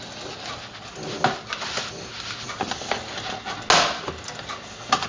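Bottom cover of a Dell Inspiron 15 5578 laptop being pried off by hand: a few sharp clicks as its snap clips let go, the loudest about four seconds in.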